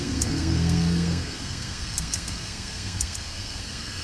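Computer keyboard keystrokes, a few scattered clicks as a date is typed in, with a low hum underneath in the first second and a half.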